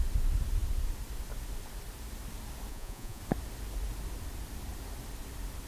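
Slow, quiet ujjayi breathing close to the microphone, a soft low rush that swells and fades with the breath. A faint click comes about three seconds in.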